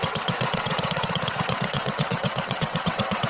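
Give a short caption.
Old Gravely riding tractor's engine running steadily under way, with a rapid, even firing beat.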